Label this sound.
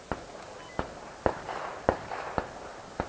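rifle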